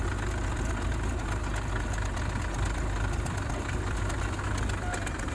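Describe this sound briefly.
A New Holland tractor's diesel engine running steadily, heard close up from the driver's seat while the tractor moves.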